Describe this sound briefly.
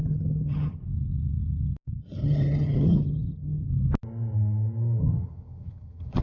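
Recorded dinosaur roars and growls from a Google 3D augmented-reality armoured dinosaur model.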